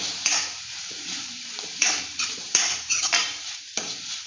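A metal spatula stirring and scraping chopped cabbage, capsicum, beans and carrot around a hot kadai as they sizzle. It makes repeated irregular scrapes and clicks against the pan.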